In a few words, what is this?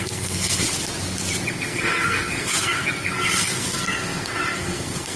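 footsteps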